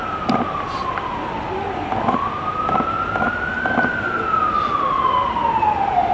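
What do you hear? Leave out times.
Emergency vehicle siren wailing.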